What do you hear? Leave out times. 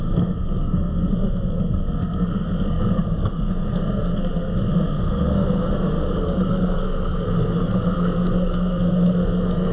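The engines of an Eliminator 31 XO Speedster performance boat run hard at speed, a loud, steady drone, with wind and water rushing past the deck.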